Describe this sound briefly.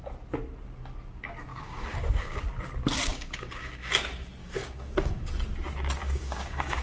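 Cardboard box flaps and tissue paper rustling as a chrome-plated wire rack of glass salt and pepper shakers is pulled out of its box, with several sharp clicks along the way.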